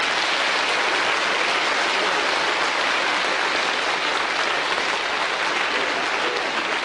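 Large seated audience applauding: a long, steady round of clapping that begins to thin near the end.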